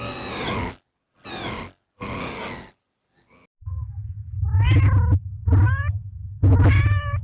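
A cat meowing: three short meows, each falling in pitch. Then, about four seconds in, four louder, longer meows over a loud low rumble.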